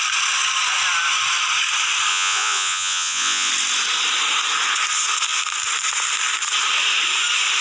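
Floodwater of a swollen river rushing and churning, a loud steady rush of water.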